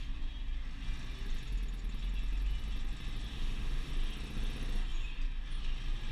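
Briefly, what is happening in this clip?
Deutz DX 4.70 tractor's air-cooled diesel engine running under way, heard from inside the cab with cab rattle, the tractor pulling a loaded slurry tanker.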